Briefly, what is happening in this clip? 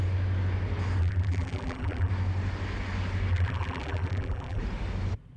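Freight train of boxcars rolling past, a loud steady rumble and clatter of wheels on the rails.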